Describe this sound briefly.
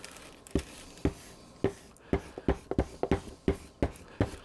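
Hangar 9 sealing iron worked over laminating film on a foam hull.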